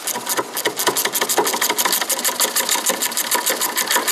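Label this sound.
ratchet wrench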